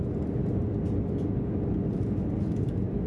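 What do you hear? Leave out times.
Airbus A320 cabin noise on approach: a steady roar of the jet engines and rushing air heard from inside the cabin, with a constant hum running through it.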